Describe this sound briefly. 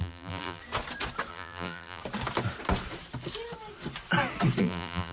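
Scrambling on rock in a narrow stone passage: irregular knocks and scuffs of feet and hands on stone.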